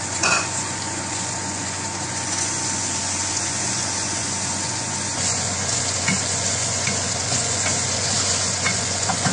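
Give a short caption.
Chopped onions sizzling in hot vegetable oil in a frying pan, stirred with a wooden spoon, with a few light scrapes and ticks.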